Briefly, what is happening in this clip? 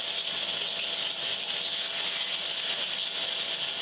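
Vacuum cleaner running loud and steady, its hose nozzle held against a laptop's cooling vent to suck dust out of the heatsink: a constant rush of air with a faint steady whine.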